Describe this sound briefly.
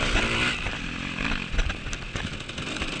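Off-road racing motorcycle engine revving hard and changing pitch again and again as it is ridden at race pace, the throttle chopped off abruptly a few times before picking up again.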